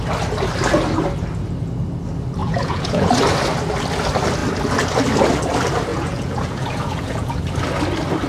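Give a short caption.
About eight sharp metal strikes on a propeller held under load by a hydraulic puller, each leaving the metal ringing: a shock blow to break the prop free of its shaft taper.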